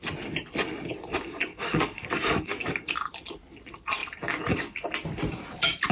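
A man chewing a mouthful of Chinese takeaway noodles, with many small irregular wet mouth clicks and smacks.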